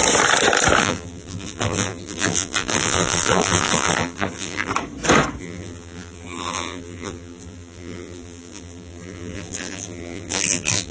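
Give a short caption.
Plastic bag of angel food cake mix being torn open and crinkled as the dry mix is shaken into a bowl, in two bursts of crackling.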